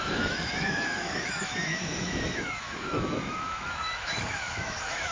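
Yizhan Tarantula X6 quadcopter's motors and propellers whining overhead, the pitch wavering up and down as it holds its position against a light wind, over a low rumble of wind on the microphone.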